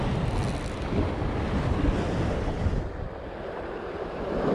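Sea waves surging and breaking against shore rocks, swelling again near the end, with wind buffeting the microphone.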